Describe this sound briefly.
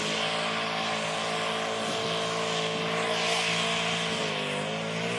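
Turbocharged Chevrolet pickup's engine held at high revs under full load as it drags a pulling sled, tyres spinning and hissing on the dirt. The revs hold steady, sag briefly.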